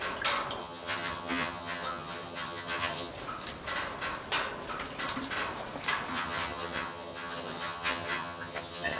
Soundscapes > Urban
Rain scaffolding lower
A mild rain falling on a scaffolding, more ambient recording. Raindrops hitting the metallic / aluminum structure. Rain is starting again at +/- 3'. In the background, some people walking on a gravel path. 2 x EM272 Micbooster mics, Tascam FR-AV2
dripping, echafaudage, water, drops, scaffolding, field-recording, pluie, weather, rain, metal, wet, drip, raindrops